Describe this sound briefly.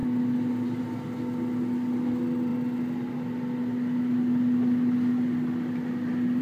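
Steady machine hum: one low tone over a faint hiss, gently swelling and fading in loudness.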